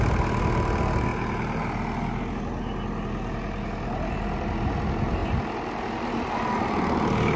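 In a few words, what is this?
tractor engine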